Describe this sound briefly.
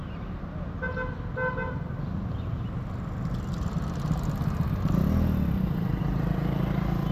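Motor scooter riding along a town street.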